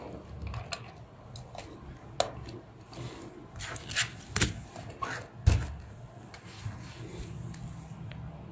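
Handling noise: scattered light clicks and taps of test leads and alligator clips against a plastic toy's battery compartment as the leads are fitted, with two louder knocks about four and five and a half seconds in.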